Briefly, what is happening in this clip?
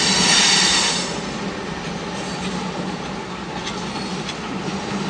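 Freight train cars rolling past: a steady rumble of steel wheels on rail.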